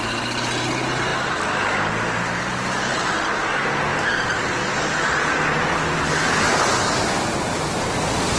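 Vehicle engines running as off-road vehicles drive along rough tracks. Near the end a hissing surge of splashing water comes in as a Land Rover Discovery fords a river.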